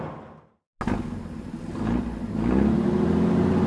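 A machine sound fades out into a moment of total silence. A dump truck's diesel engine then starts abruptly, dips, and rises into a steady run.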